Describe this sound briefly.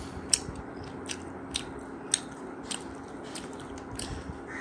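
Close-up eating sounds of rice and curry eaten by hand: chewing and wet mouth clicks, with fingers working the food on the plate.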